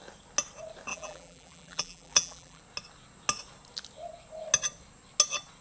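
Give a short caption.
A metal spoon clinking and scraping on a glass plate while someone eats, with chewing.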